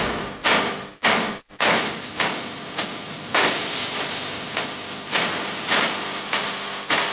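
A fairly even series of sharp knocks, about one and a half a second, each dying away over a fraction of a second.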